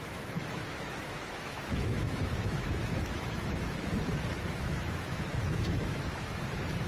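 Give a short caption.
Heavy rain pouring steadily, with low rumbles of thunder swelling and fading several times.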